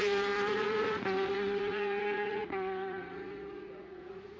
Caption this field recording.
Barry Sheene Classic Races 2009 ... one point stereo mic to minidisk ... 600 bikes ... in line fours and twins ...